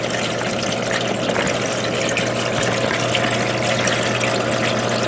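Water running in a thin sheet down the back panel of a waterfall spray booth and splashing into its trough, a steady rushing trickle over a constant low hum from the booth.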